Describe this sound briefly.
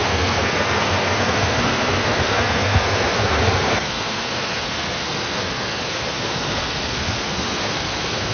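Waterfall and rocky creek rushing in a steady wash of water noise, running fast after heavy rain.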